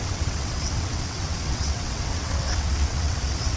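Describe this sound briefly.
Outdoor ambience: a steady low rumble, likely wind on the microphone.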